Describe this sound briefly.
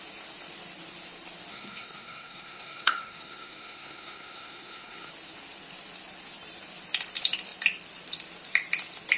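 Bread slices deep-frying in hot refined oil, a steady sizzle.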